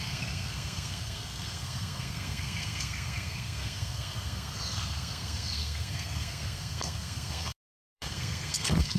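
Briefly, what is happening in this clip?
Birds calling with repeated short down-slurred whistles over a steady low rumble.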